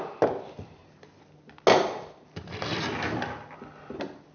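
Plastic parts of a small aquarium protein skimmer being handled and set down on a wooden tabletop: a few sharp knocks, the loudest about two seconds in, followed by a scraping rustle and a last small click.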